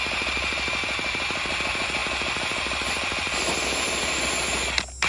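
The small motorised drive of a Lego engine rig, which works its pump, running with a fast, steady rattle. It cuts off suddenly about five seconds in, followed by a couple of sharp clicks.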